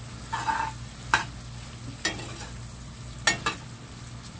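Vegetables and sliced sausage sizzling as they sauté in an enamelled cast-iron Dutch oven, stirred with a metal spoon. The spoon scrapes and knocks against the pot about five times over the steady sizzle, loudest about three and a half seconds in.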